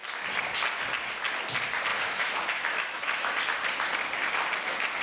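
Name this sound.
crowd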